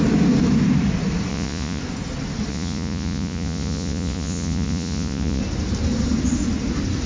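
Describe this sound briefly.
Outdoor background.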